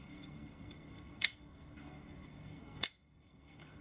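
Two sharp metallic clicks from a Koenig Arius flipper folding knife as its blade is worked, about one and a half seconds apart, the second louder.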